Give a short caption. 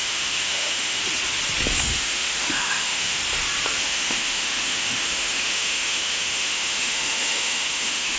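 Steady outdoor hiss of forest ambience.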